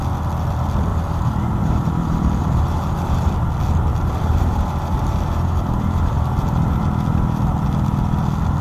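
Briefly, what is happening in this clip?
Honda Monkey 125's single-cylinder four-stroke engine running steadily while riding, with wind noise.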